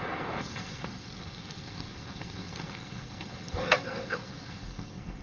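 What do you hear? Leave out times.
Strong wind buffeting the microphone with a heavy low rumble.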